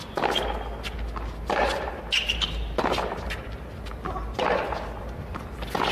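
A tennis rally: rackets striking the ball with sharp pops, roughly one every second and a half, over a low hum of stadium background.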